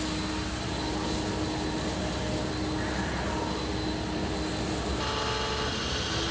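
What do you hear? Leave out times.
Small gasoline engine of a handheld leaf blower running steadily at speed, with a high whine over the rushing air.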